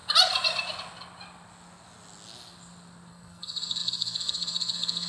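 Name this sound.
turkey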